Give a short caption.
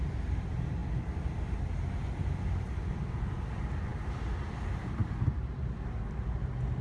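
Steady engine and tyre rumble of a car driving through a road tunnel, heard from inside the cabin.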